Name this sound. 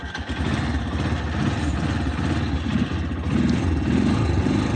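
quad bike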